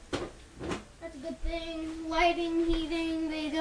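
A child's voice holding one long, nearly level note for about two and a half seconds, wordless like humming, after two short noises near the start.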